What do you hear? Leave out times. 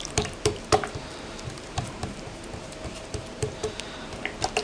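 Hands patting and spreading oiled dough thin on an oiled glazed clay dish: a run of soft, irregular slaps and squishes.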